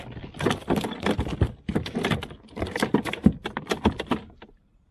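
Landed flathead thrashing in a landing net on a plastic kayak deck: a rapid, irregular clatter of knocks and taps from the net frame and fish against the hull, stopping about four and a half seconds in. A short rush of noise follows near the end.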